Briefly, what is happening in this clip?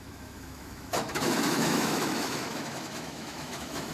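A wheel loader's diesel engine runs as crushed stone is tipped from its bucket into the steel bed of a Mitsubishi Canter dump truck.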